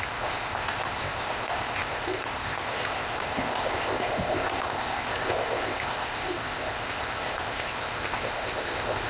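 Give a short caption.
Steady rain falling on floodwater, with scattered sharp taps of single drops landing close by.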